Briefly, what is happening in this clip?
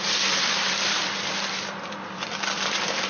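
Thin plastic carrier bags and paper rustling and crinkling in uneven bursts as a potted plant is unwrapped by hand, over a faint steady low hum.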